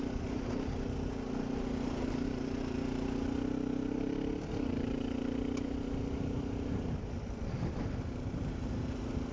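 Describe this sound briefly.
Kawasaki KLE 500 dual-sport motorcycle's parallel-twin engine running under way on a loose dirt track, its pitch rising and falling with throttle and gear changes.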